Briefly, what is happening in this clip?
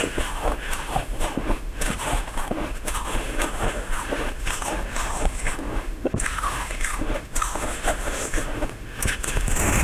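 Biting and chewing frosty, powdery coloured ice: a steady run of crisp crunches.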